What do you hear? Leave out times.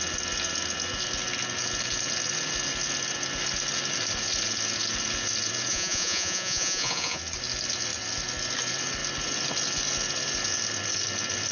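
Cornstarch-coated sea robin pieces frying in hot oil in a small skillet, a steady sizzle.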